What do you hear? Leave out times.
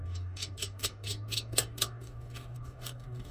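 Light metallic clicks and taps of a steel mounting plate and its bolts being handled and fitted by hand onto a diesel heater's casing.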